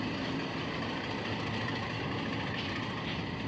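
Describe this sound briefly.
ALCO DL535 diesel locomotive approaching and passing with a freight train of hopper cars.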